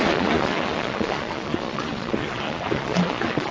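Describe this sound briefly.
Small sea waves lapping and washing.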